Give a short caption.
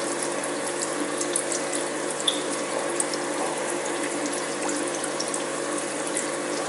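Aquarium filter water running and trickling steadily, over a low steady hum, with small bubbly ticks here and there.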